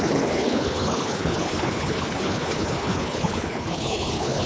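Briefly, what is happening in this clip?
Mountain river rushing over boulders, a steady roar of water whose tone shifts abruptly a few times.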